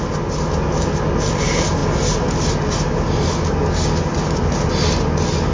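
Razor blade scraping stubble through shaving lather: a run of short scraping strokes, a few each second.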